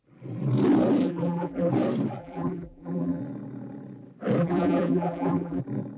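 The MGM lion logo's roar: a big cat roaring loudly just after the start, trailing off into a lower growl, then a second loud roar about four and a half seconds in.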